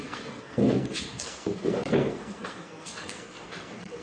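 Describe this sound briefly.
Irregular rustles and light knocks of leafy stems and foliage being handled and pushed into a floral arrangement on a table.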